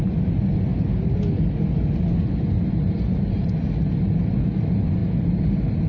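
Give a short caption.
Steady low rumble of engine and airflow noise inside the cabin of an Airbus A320-family airliner descending on approach.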